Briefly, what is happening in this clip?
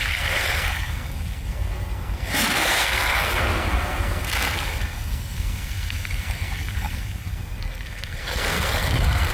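Small waves washing up and draining back over a beach of smooth round pebbles (mongdol).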